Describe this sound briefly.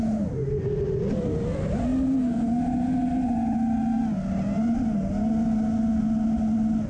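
FPV quadcopter's brushless motors whining in flight, the pitch stepping and gliding up and down with throttle.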